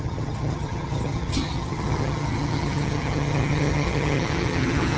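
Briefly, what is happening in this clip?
Bus passing close by.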